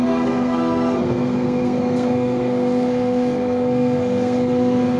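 Steady electric motor hum from workshop woodworking machinery, holding one constant pitch. It is briefly joined by a fainter, higher whine near the start.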